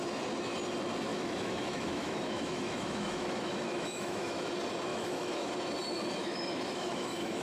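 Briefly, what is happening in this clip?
A string of empty oil tank cars rolling past, a steady rumble and rattle of steel wheels on rail with a continuous metallic wheel squeal ringing over it.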